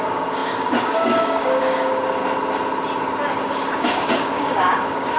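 Tobu 8000-series electric train pulling out of a station, heard from inside the cab, with a steady electrical hum. Wheels click over rail joints in pairs about a second in and again about four seconds in. A voice comes in near the end.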